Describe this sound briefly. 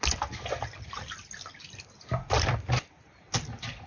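Hands rinsing small whole fish in a metal basin of water: irregular splashing and sloshing, and water dripping off the fish as they are lifted out, with a couple of sharper, louder knocks.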